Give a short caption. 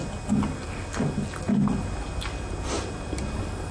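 Close-miked chewing and biting of soft steamed momo dumplings, with small wet mouth clicks.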